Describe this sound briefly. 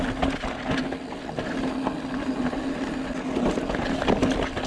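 Mountain bike clattering and rattling over a rough dirt trail at speed, tyres crunching on dirt and debris, with a steady whine from the CYC Photon electric mid-drive motor.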